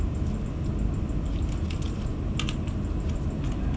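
Light clicks and taps from a tiny screwdriver turning small screws in a clear acrylic model kit, held in gloved hands, a few sharp clicks near the middle over a steady low hum.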